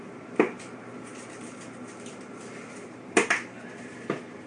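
Small hard kitchen items knocked and set down on a wooden tabletop: a sharp click about half a second in, a quick pair of clicks about three and a half seconds in, and a softer one near the end.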